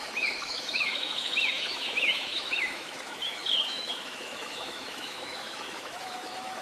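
Flowing water with a bird calling over it: a short chirp repeated about every half second for the first three seconds, then a few scattered calls.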